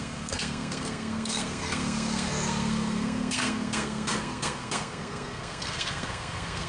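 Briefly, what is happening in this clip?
Metal tongs clicking against stainless steel food trays: sharp clicks a couple of times.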